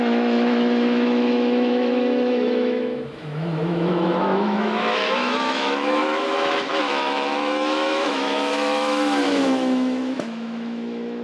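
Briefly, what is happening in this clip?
BMW M3 E30 hillclimb race car engine at full throttle. The note climbs and drops sharply at each upshift.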